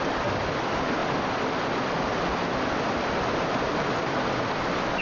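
Shallow mountain stream rushing over rocks and through riffles, a steady hiss of water.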